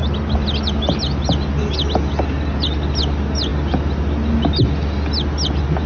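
Several baby chicks peeping: short, high peeps that fall sharply in pitch, overlapping at several a second. A soft knock comes about four and a half seconds in.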